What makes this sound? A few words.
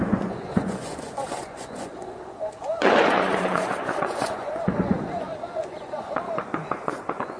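explosion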